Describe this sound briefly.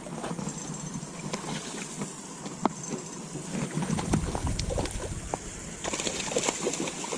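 Handling of a spinning rod and reel: scattered light clicks and knocks.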